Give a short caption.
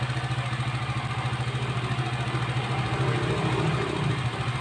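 Motorcycle engine idling steadily.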